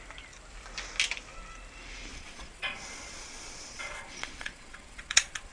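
Rustling and scattered clicks from a small camera being handled and moved, over a steady low hum, with one sharp click near the end.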